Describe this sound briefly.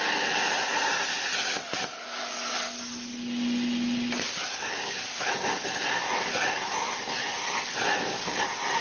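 Longevity WeldMax 164i 40-amp plasma cutter cutting quarter-inch-wall steel square tube: a loud, steady hiss of the arc and air jet.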